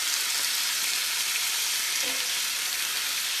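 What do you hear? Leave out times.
A few sharp metallic clanks of a spatula against a cast-iron skillet.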